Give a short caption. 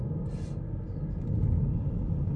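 Steady low rumble of a car's engine and tyres on the road, heard from inside the cabin while driving, with three brief faint ticks.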